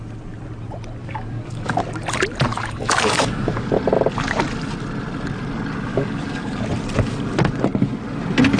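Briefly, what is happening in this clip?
Water lapping against a small boat's hull.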